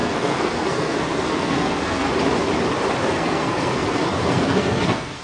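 Sawmill machinery running with a loud, dense clattering rumble that cuts off abruptly about five seconds in, leaving a quieter steady hum.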